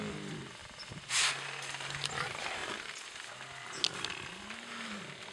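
Lionesses growling and snarling in a series of low, drawn-out calls: one falling in pitch at the start, long even ones in the middle, and one rising then falling near the end. A short loud hiss comes about one and a half seconds in.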